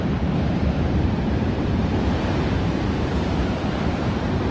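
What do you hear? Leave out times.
Ocean surf: a steady rush of waves breaking and washing in, swelling into louder hissing rushes a few times as sets break.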